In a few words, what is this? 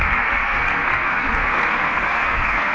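hiss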